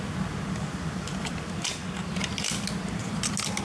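Sharp plastic clicks as an Auldey Mini 4WD's plastic body is unclipped and lifted off its chassis: one click about halfway through, another shortly after, and a quick run of small clicks near the end.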